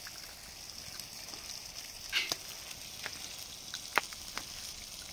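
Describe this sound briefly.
Sliced tomatoes sizzling in a frying pan over a wood fire, a steady hiss throughout.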